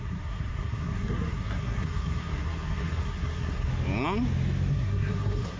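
Street traffic: a car engine running close by, its low hum growing louder through the clip. Faint voices of passers-by are heard, one rising briefly about four seconds in.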